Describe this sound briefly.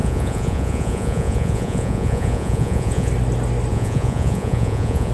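Steady bubbling and trickling of water from an air-driven sponge filter in a small fish tank, over a constant low hum.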